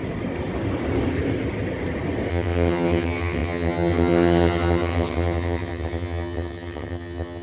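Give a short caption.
Stadler FLIRT (Sm5) electric commuter train running along a station platform.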